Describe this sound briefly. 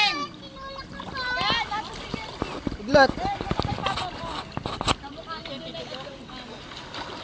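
Swimming-pool water splashing and sloshing around a camera held at the surface.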